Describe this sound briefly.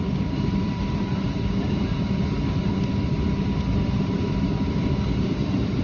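Cabin noise of a Boeing 757-300 on short final: a steady rush of engine and airflow noise with a faint engine whine that drops slightly and fades.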